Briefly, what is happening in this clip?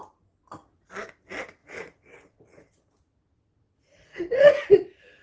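A woman laughing hard.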